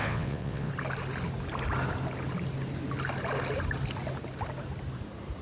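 A swimmer kicking on her back through still water: soft, scattered splashes and lapping. A faint, steady low hum runs underneath and fades out about four and a half seconds in.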